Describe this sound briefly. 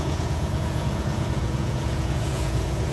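Two diesel-electric freight locomotives, an EMD SD70ACu and a GE AC4400CW, running at full power up a heavy grade.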